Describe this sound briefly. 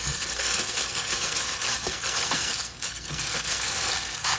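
Aluminium foil being folded and crimped by hand, crinkling in irregular spells with short pauses.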